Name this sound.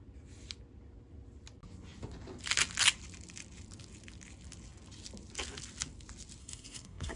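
plastic wrap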